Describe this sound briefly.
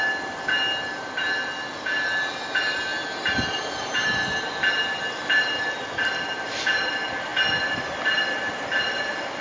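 GO Transit commuter train coming through.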